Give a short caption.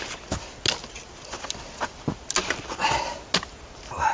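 Dry dead branches snapping as they are broken by hand for kindling.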